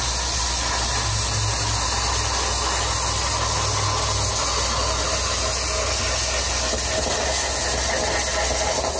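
Cheap plasma cutter arc hissing steadily as it cuts through the painted steel dash of a 1971 Ford F100 cab, crackling and sputtering at times, which the operator puts down to the paint on the metal. It stops suddenly right at the end.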